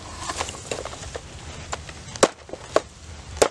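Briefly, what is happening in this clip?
A cleaver chopping a plant stalk on a wooden chopping board.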